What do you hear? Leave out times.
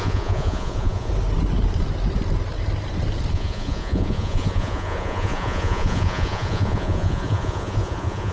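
Tractor engines running as a line of tractors drives past one after another.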